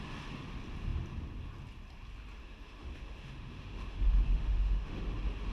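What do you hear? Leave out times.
Sea water sloshing and lapping around a sea kayak and against the rock walls of a sea cave, with wind noise on the microphone. There are a few louder low rushes.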